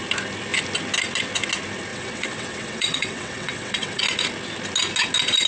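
Knife blade clicking and scraping against a glass bowl as spices are scraped off into the pot, in irregular clusters of short taps, with a thin squeak near the end. A faint sizzle of onion-tomato masala frying in oil underneath.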